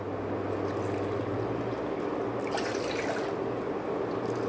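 Water poured from a plastic measuring cup into a steel pot, cupful by cupful, over a steady low hum.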